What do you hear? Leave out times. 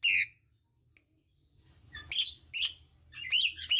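Asian pied starling (jalak suren) singing loudly in bouts of chattering, squawky whistled notes, with runs of quick repeated notes, broken by several short pauses.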